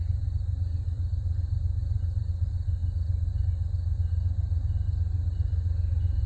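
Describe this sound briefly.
A steady low rumble that slowly grows louder, under a constant high chirring of crickets.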